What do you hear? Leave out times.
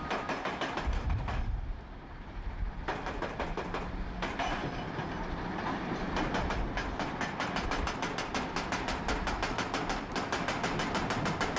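Heavy quarry machinery at work: a Volvo L350F wheel loader's diesel engine and the dense, rapid clatter of rock passing through a mobile crushing and screening plant.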